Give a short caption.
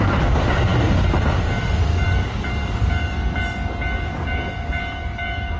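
Japanese level-crossing warning bell ringing its steady repeated kan-kan tone.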